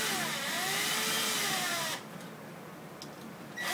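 Cordless drill/driver driving the mounting screws of a deadbolt's back housing: one run of about two and a half seconds with the motor pitch rising and falling, then a short second burst near the end.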